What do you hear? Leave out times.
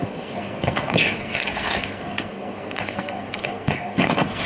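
Cardboard, paper inserts and a plastic blister pack being handled.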